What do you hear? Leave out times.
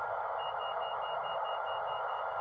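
Sound-fitted Class 156 model diesel unit's onboard speaker playing a steady engine idle.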